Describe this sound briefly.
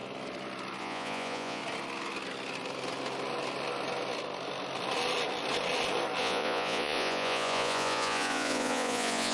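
Saito FG-57T boxer-twin four-stroke petrol engine of a 50cc-class RC Corsair, driving a 22x10 propeller at steady power in flight.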